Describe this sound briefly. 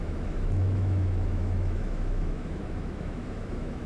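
Scania K230IB bus's diesel engine (Scania DC9) running under load.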